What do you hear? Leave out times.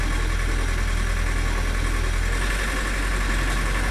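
Sailing yacht's inboard engine running steadily at low speed as the boat motors out of a marina.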